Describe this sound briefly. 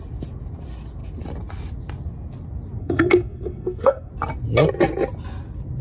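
A series of small knocks, clicks and clinks from hard containers being handled.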